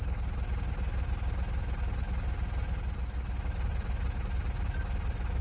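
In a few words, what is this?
truck engine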